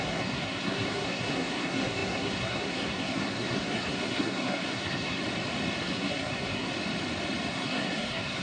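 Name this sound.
waterfall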